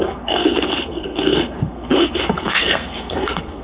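Close-up chewing of a crunchy chocolate-filled waffle-cone bite (Muddy Bites), with irregular sharp crunches throughout.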